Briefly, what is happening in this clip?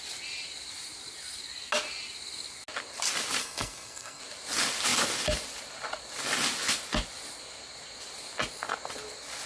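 Sharp, irregular knocks and clicks of hand work.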